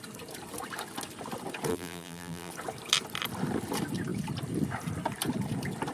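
Scattered wet clicks and ticks from a basin of freshly caught small fish and shrimp, live fish flicking against each other and the basin, over a low rushing noise that grows louder about three and a half seconds in.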